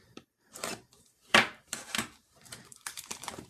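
Scattered clicks and knocks from cards and packaging being handled, with one sharp knock about one and a half seconds in, then a plastic card-pack wrapper starting to crinkle near the end.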